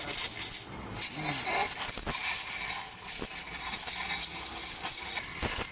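Gas cutting torch hissing steadily as its flame cuts through a rusted scooter exhaust pipe, with a few faint clicks; the hiss dips briefly about half a second in.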